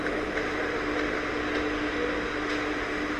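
Steady background hiss with a low, even hum: recording room tone, with a few faint clicks of computer keys as code is typed.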